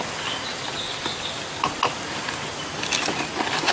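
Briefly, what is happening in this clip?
Footsteps and rustling through dry undergrowth and branches.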